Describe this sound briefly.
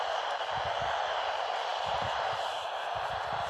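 Static hiss from a Midland weather-band radio's speaker tuned to a weak NOAA Weather Radio channel, steady throughout, with a faint wavering signal showing through the noise.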